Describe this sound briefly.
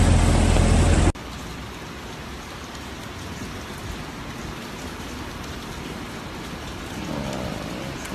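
A motor vehicle's engine hums steadily under a loud rush of rain.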